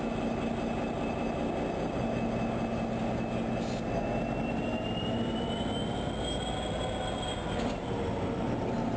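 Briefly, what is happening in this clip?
Irish Rail 201 Class diesel-electric locomotive idling at a standstill: a steady engine rumble and hum, with a high whine that slowly rises and falls in pitch several times.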